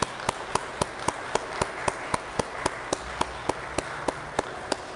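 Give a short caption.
A congregation applauding.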